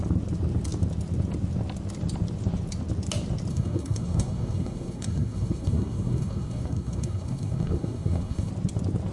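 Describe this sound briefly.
Fire crackling: irregular sharp pops and snaps, a few louder ones among many faint ones, over a low steady rumble.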